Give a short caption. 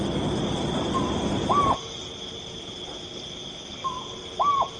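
Sunda scops owl calling.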